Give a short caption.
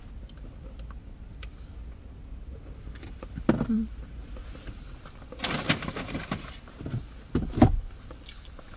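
Paper takeout wrapper and bag rustling as food and a fries container are handled in a car cabin.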